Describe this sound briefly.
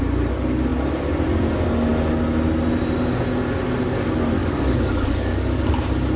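Volvo Olympian double-decker bus heard from inside the upper deck while on the move: the diesel engine runs without a break, its note rising and falling repeatedly, over a dense low rumble.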